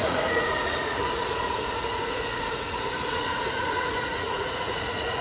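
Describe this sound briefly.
Amtrak Acela Express high-speed electric trainset passing close by at speed: a loud, steady rush of wheels on rail and air.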